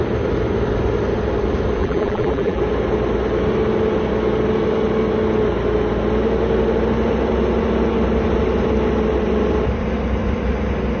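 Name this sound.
motor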